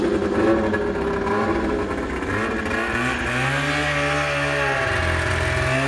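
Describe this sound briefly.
1975 Arctic Cat Cheetah snowmobile's two-stroke engine running under throttle as the sled rides over the snow.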